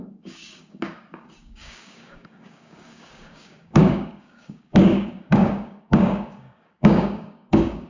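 Six heavy thumps in the second half, from a hand striking the particleboard top of an IKEA Kallax shelving unit to knock it down into place. Before them come softer scuffs and light knocks of the board being handled.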